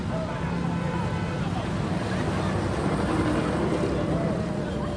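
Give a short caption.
Street crowd chatter and traffic.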